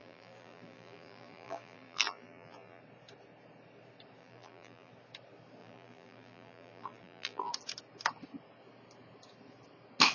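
Small clicks and taps from a Chanel J12's steel folding clasp and black ceramic bracelet being handled, scattered through, with a cluster of quick clicks a little past the middle and one sharper knock near the end.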